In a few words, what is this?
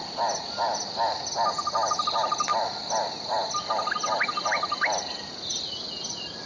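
frogs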